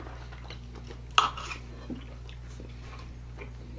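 Knives and forks clinking and scraping on plates as steak is cut: a sharp clink at the start and a louder one about one and a half seconds in, with faint scrapes between.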